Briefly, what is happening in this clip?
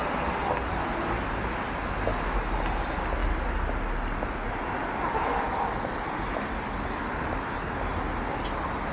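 City street ambience of road traffic.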